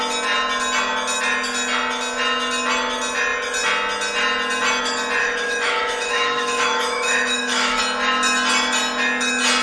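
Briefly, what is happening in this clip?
Church bells ringing continuously, a dense run of quick strikes over a lingering hum of overlapping tones.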